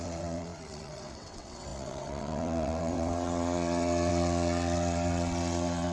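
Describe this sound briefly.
An old mini chopper's small gas engine revving as it is ridden.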